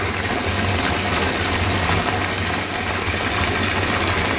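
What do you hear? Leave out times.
Bathtub tap running, a steady stream of water falling into a tub full of foam.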